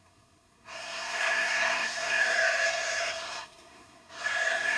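Electric wine opener's small battery motor whining as it drives the corkscrew into the cork. It runs for about two and a half seconds, stops for a moment, then starts again near the end, the pitch rising briefly as each run begins.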